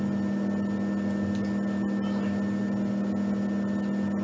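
A steady electrical hum with a faint hiss, holding one low pitch with fainter overtones, cutting in and out abruptly.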